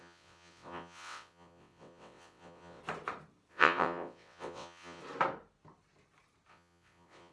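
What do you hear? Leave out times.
A hand tool worked against wood while trimming a bridle joint.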